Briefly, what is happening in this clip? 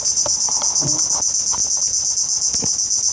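Loud, steady chorus of insects chirring high and with a fast pulse, from the riverside vegetation. A few light knocks of gear being handled on the wooden boat deck sound under it.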